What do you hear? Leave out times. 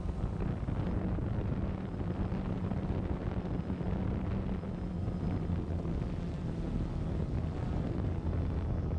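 Multirotor drone's electric motors and propellers running steadily, heard from a camera carried on the drone, with wind buffeting the microphone.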